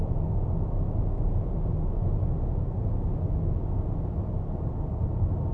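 Steady low road and engine rumble of a car cruising at highway speed, heard from inside the cabin, muffled and even.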